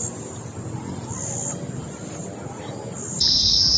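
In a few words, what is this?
insects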